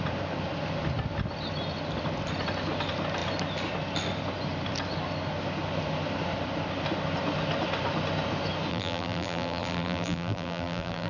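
Tracked excavator's diesel engine running steadily as the machine travels, with scattered clanks from its moving tracks.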